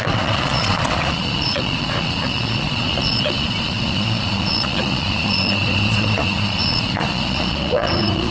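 Crickets chirping steadily, with a few sharp clicks and taps scattered through; the loudest click comes about a third of half a second in.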